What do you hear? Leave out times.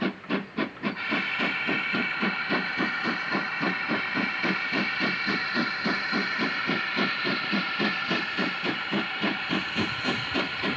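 GWR Manor class 4-6-0 steam locomotive hauling a passenger train.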